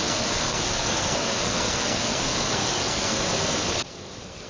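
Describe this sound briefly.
Fast, rocky river rushing below a footbridge, a steady loud noise of water.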